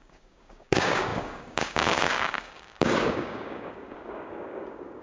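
Blackbox 'Fette Elke' three-shot mortar-tube compound firing: three loud bangs about a second apart, each fading out over a second or two.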